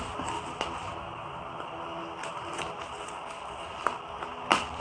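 Bubble wrap crinkling and rustling as a parcel is unwrapped by hand, with a few sharp clicks about three and a half to four and a half seconds in.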